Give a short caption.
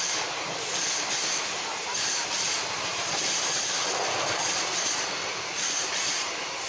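Long container freight train passing at speed, its wagon wheels clattering on the rails in a steady rhythm over a continuous rushing noise.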